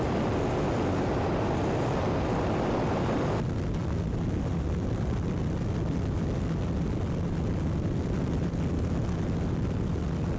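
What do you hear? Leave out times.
Sport motorcycle running flat out at a steady high speed, its engine holding an even drone under a broad rush of wind noise.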